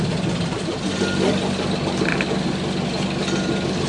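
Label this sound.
boat engine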